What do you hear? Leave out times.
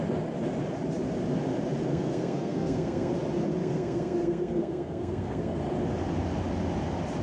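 Moscow metro 81-765 'Moskva' train car running, heard from inside the car: a steady rumble of the wheels on the rails.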